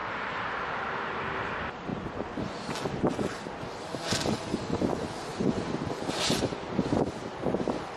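Steady background hum of distant traffic for about two seconds. After that, irregular gusts of wind buffet the microphone, with a few sharper hissing blasts.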